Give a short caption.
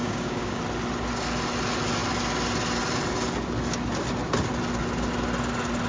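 Bryant air-conditioner condensing unit running steadily, its newly replaced condenser fan motor spinning the fan and its Bristol reciprocating compressor humming; a noisy unit.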